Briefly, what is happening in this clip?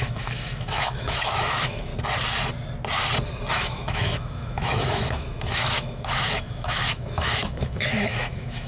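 Texture paste being spread and rubbed onto a paper collage page.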